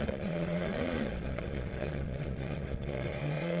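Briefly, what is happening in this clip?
Ford Focus rallycross Supercar's turbocharged four-cylinder engine heard from inside the cabin, revving hard and dropping back again and again as it shifts gears and lifts for corners.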